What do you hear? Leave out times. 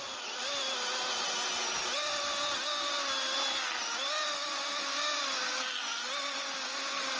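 Greenworks 80V brushless cordless chainsaw running continuously as it cuts through a log.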